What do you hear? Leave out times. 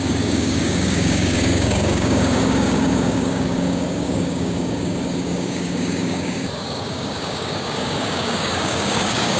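A vehicle's engine running and water washing as vehicles move through floodwater on a street.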